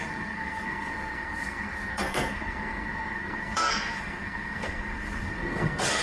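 A few sharp knocks and clatters of kitchen bowls and containers being handled, the loudest nearly four seconds in. Under them runs a steady hum from a Thermomix TM6 cooking on low speed.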